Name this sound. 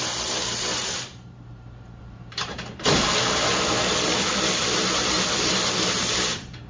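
electric ratchet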